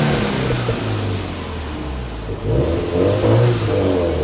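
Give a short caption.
Subaru WRX STI (VAB)'s turbocharged EJ20 flat-four engine and exhaust accelerating away.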